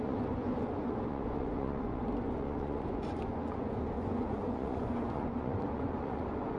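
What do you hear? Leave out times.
Nissan 350Z's 3.5-litre V6 with an aftermarket catback exhaust, heard from inside the cabin at track speed.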